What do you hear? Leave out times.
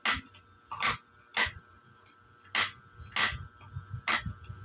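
Pitbull puppy gnawing on the wooden handle of a claw hammer.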